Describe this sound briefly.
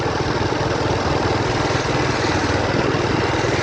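A small vehicle's engine running steadily while travelling along a road, over an even rushing noise.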